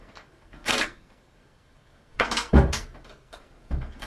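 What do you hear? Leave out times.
A wooden door's knob being turned and rattled. The latch clicks and the door knocks against its frame several times, because the door won't work properly.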